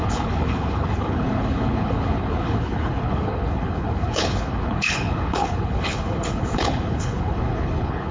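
Tennis serve: a sharp pop of racket strings on the ball a little over four seconds in, followed by three more sharp ball knocks over the next two and a half seconds, over a steady low background rumble.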